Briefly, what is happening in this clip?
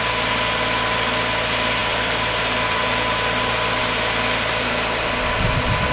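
An engine idling steadily, with a constant low hum and several steady tones.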